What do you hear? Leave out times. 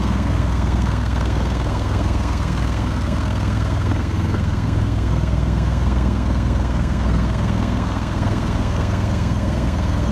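Rotor and turbine noise from V-22 Osprey tiltrotors running on the heliport pad and a helicopter flying nearby: a loud, steady drone.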